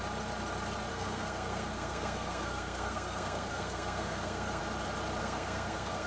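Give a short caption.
Heavy diesel machinery engines running steadily at an even speed, with no revving or change in pitch.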